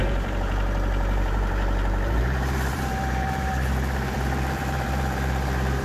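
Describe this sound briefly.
Kioti compact tractor's diesel engine started with the key.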